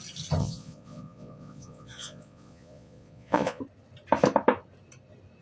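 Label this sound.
kitchen knife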